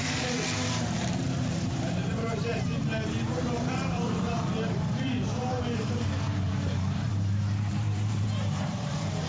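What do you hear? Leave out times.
Several autocross cars racing at once on a dirt track, their engines running hard, with pitches rising and falling as they rev and shift.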